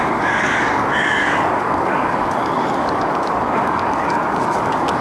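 Crows cawing: two short caws about half a second and half a second in, over steady background noise, with a few faint ticks later.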